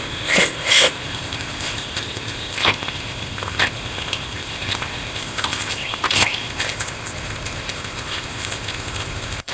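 A handful of light knocks and clicks from bamboo pieces being handled and set down on dry leaves, over a faint steady hiss.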